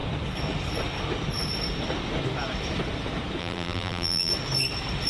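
Railway passenger coaches rolling past at low speed: a steady rumble of wheels on the rails, with short thin high-pitched wheel squeals once about one and a half seconds in and several times near the end.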